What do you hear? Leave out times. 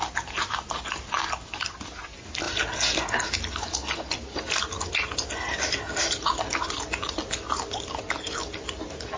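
Close-miked chewing and biting of spicy noodle soup with squid, chili and bok choy.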